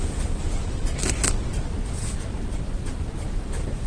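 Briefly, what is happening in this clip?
Pen scratching on paper in a few short strokes.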